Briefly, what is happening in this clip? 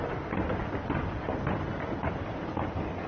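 Fireworks display.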